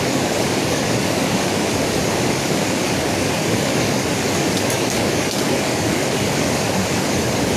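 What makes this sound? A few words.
river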